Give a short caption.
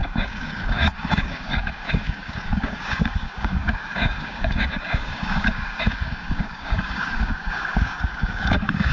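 Shallow surf water sloshing and gurgling close by, with wind buffeting the microphone in an uneven, gusty rumble.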